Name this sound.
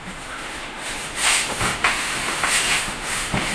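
body movement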